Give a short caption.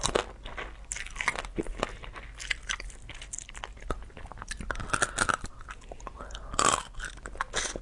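Close, crisp crunching and cracking as the legs and shell of a cooked hairy crab are bitten, with chewing between bites. The sharp cracks come irregularly, many times over.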